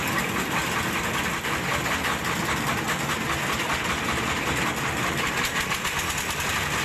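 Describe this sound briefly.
Single-cylinder diesel engines driving rice threshers, running with a dense mechanical clatter.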